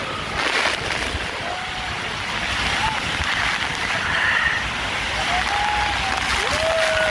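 Steady roar of the Iguazu Falls and churning whitewater around an inflatable boat, with spray and wind buffeting the microphone. People on board shout and whoop over it, with long held calls near the end.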